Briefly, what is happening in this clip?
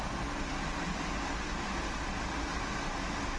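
Cabin noise inside a Solaris Urbino 18 electric articulated bus on the move: a steady rumble and road noise.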